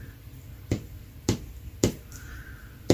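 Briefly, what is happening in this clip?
About six short, sharp clicks or taps at uneven intervals: small objects being handled while paper craft pieces are placed on a journal page.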